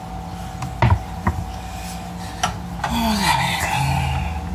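A sharp knock about a second in and a lighter one half a second later, then a short, low hum from a person, falling in pitch.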